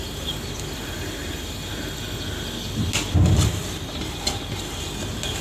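Chopped onion pushed off a plate into a clay cooking pot: a few faint taps and one soft thump about three seconds in, over a quiet background hiss.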